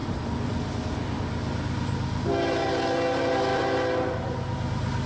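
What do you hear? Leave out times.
Freight diesel locomotive horn blowing a series of multi-note blasts for a road crossing as the train approaches.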